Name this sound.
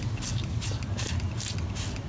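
spray bottle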